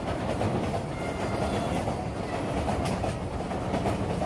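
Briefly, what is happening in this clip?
Container freight train hauled by an EF81 electric locomotive crossing a steel girder railway bridge.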